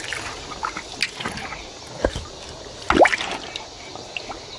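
A few small water drips and plops in a shallow stream pool, over a faint background. The loudest, about three seconds in, ends in a short rising plink.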